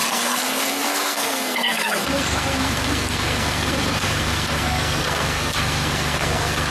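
Outdoor ambience: a light hiss with scattered faint clicks and chirps. About two seconds in, the sound changes abruptly: a steady tone gives way to a steady low hum.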